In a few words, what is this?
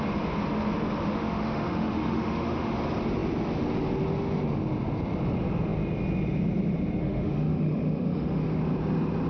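race car engine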